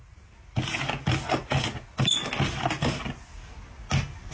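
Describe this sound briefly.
Small cups knocking and clattering on a box top as they are set down and moved about: a quick run of knocks.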